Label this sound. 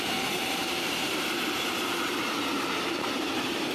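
freight train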